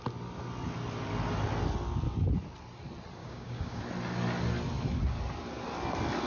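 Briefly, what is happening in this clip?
Outdoor air-conditioning condenser units running with a steady hum of compressor and fan.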